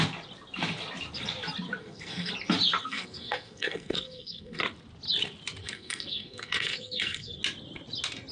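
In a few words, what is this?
liquid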